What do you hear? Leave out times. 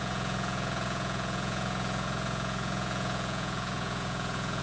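Small diesel engine running steadily under load, driving a rice milling machine with paddy fed from the hopper.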